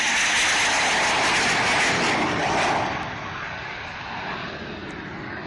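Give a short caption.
Jet aircraft flying a low pass at an air show.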